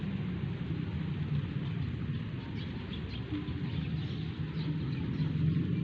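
A steady low engine hum runs throughout, with a few faint, short high chirps around the middle.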